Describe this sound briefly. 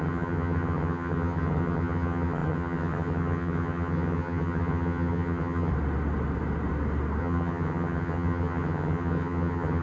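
Steady cabin noise of an Airbus A320 airliner in cruise: jet engine and airflow rush heard from a window seat.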